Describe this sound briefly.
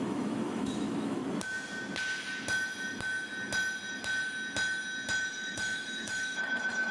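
Hand forging hammer striking a red-hot steel sword blade on an anvil in a steady run of blows while the blade is forged, the anvil ringing with a high steady tone between strikes.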